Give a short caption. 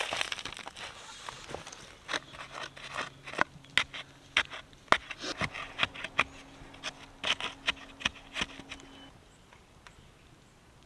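Gritty, gravelly soil scraped and crunched around the base of a wooden post as its hole is backfilled and packed, first as a scraping rustle.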